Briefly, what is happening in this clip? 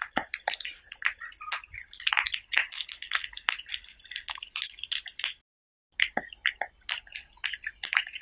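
Cat chewing bites of diced cucumber and tomato from a taco, close-miked: a dense run of quick mouth clicks and chewing noises.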